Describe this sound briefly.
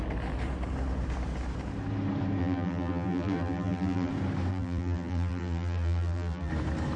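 Wind rushing on the microphone.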